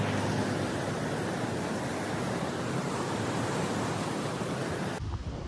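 Turbulent river whitewater rushing and churning, a steady loud hiss. About five seconds in it cuts off abruptly, giving way to fainter wind on the microphone.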